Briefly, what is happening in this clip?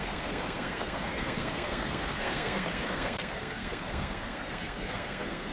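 Steady rain falling on wet paving and metal slatted fence panels.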